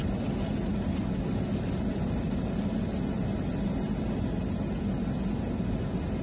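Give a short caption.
Steady low drone of an idling car heard inside its cabin.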